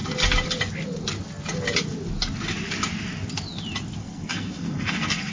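Common starling at a hanging seed feeder: a run of sharp clicks, with a falling whistle about three and a half seconds in and a high whistle near the end, over lower wavering bird calls in the background.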